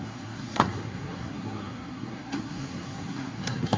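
Baltimore Transit PCC streetcar 7407 rolling slowly by with a steady low rumble. Two sharp clicks come about a second in and near the end.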